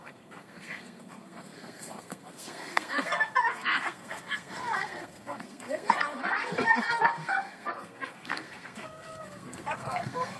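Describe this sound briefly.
Two dogs panting as they play.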